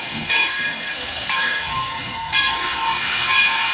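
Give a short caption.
Pere Marquette 1225, a 2-8-4 Berkshire steam locomotive, hissing as steam blows from low at its front while it edges forward.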